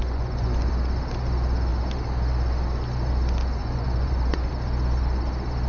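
Crickets chirping in a steady, pulsing high trill over a steady low hum, with a few sharp clicks scattered through.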